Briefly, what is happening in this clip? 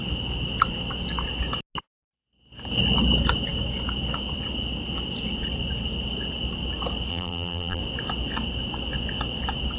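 Steady high chirring of crickets, with scattered clicks and crunches of an opossum and a raccoon eating dry food from dishes.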